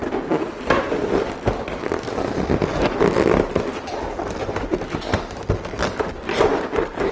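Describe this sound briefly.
Inflated latex balloons squeaking and rubbing against each other as they are handled and pressed into a balloon column, an irregular, unbroken run of short squeaks and rubs.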